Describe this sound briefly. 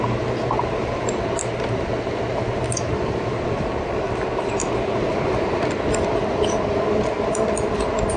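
2018 RadMini e-bike riding along at a steady cruising speed: the rear hub motor hums steadily while the bike and its handlebar mounts give off scattered small clicks and rattles over the pavement.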